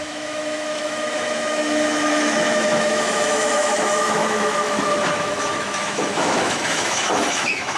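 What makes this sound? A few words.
freight train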